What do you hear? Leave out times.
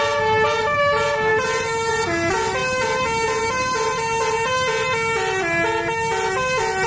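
Bus telolet horn playing a continuous tune: a set of air horns sounding short notes that step up and down in pitch, over a low rumble.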